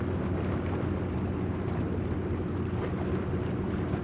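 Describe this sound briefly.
Helicopter destroyer JS Kaga underway, giving a steady low machinery hum of several tones over a wash of water and wind noise.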